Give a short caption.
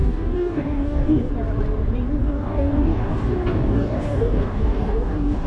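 Pedestrians' voices chatting as they are passed, over a constant low rumble of wind on the microphone.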